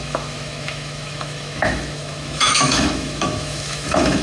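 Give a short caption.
Wooden spoon stirring and scraping chopped onions and cubed tomatoes frying in oil and butter in a stainless steel kadai, with irregular knocks of the spoon against the pan.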